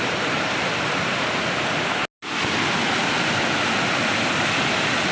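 Small rocky waterfall cascading: a steady rush of falling water, which cuts out completely for a split second about halfway through.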